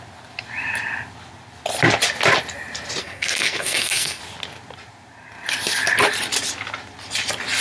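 Glossy magazine pages rustling and crinkling as they are handled and turned, in several irregular bursts of crackling with sharp snaps.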